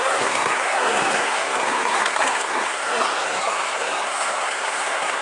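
Shallow mountain river rushing steadily over a stony bed, with a few faint knocks.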